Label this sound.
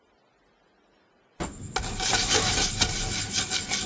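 spinning bottle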